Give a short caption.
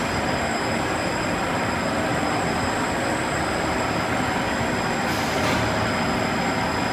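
Biscuit forming line running.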